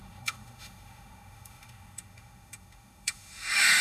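Small sharp plastic clicks and ticks from handling a DJI FPV drone, then near the end a loud rushing burst of noise lasting about a second.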